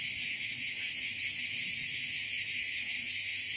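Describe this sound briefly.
Dense, steady chorus of crickets, a high, finely pulsing shrill that carries on without a break.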